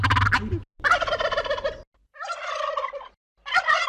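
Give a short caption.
Male turkey gobbling.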